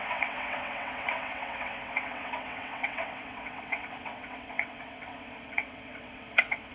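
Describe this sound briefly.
Class 31 diesel engine sound from a Legomanbiffo ESU DCC sound decoder, playing through the model locomotive's small speaker and running down.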